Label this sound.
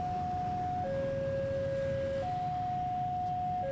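level-crossing alarm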